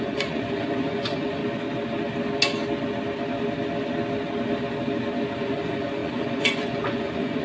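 A metal ladle clinking against a stainless steel wok about five times while stirring noodles in boiling water, the loudest clinks about two and a half and six and a half seconds in, over a steady hum.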